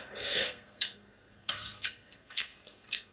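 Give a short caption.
A metal spoon clinking and scraping against a bowl while scooping soup: a series of faint short clicks.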